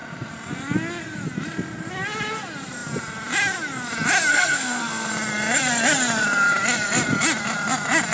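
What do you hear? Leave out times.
Small two-stroke engine of a nitro/gas RC truck running at high revs, its whine rising and falling again and again as the throttle is worked.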